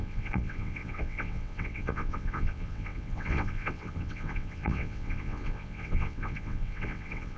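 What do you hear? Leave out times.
Paddles stroking through the water of a two-person outrigger canoe, with water sloshing and slapping against the hull. Sharp, irregular knocks and splashes sound over a steady low rumble.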